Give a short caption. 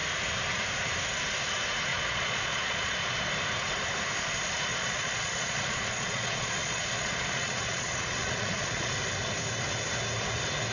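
Airbus A330 jet engines running as the airliner taxis past close by: a steady jet whine, several held tones over a rushing noise.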